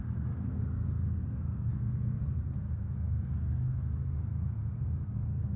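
Steady low rumble of distant city traffic, with faint scattered ticks.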